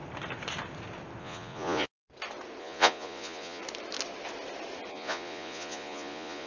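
Handling noise as window tint film is worked against a truck's window glass: low rustling, a short break about two seconds in, then scattered light clicks with one sharp click about a second later.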